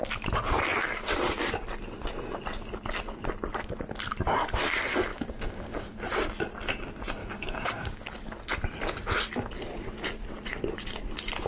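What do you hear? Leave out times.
A man biting and chewing a soy-braised pork hock, picked up close by a clip-on microphone, in irregular bursts of mouthfuls.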